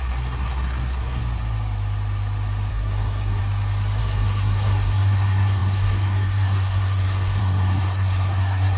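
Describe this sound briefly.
Dodge Viper V10 engine cold-starting.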